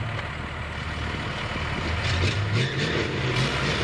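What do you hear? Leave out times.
Old Ford 2WD mud truck's V8 on open headers revving hard as it digs through a mud pit, the engine pitch rising and falling over and over.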